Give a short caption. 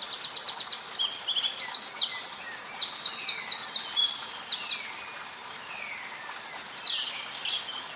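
Birdsong.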